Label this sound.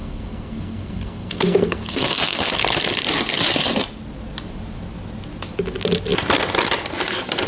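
paper bag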